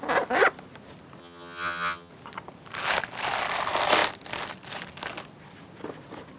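Green coconut husk being levered and torn off on a metal husking spike: a series of fibrous ripping and crunching sounds, the longest tear lasting over a second about two and a half seconds in.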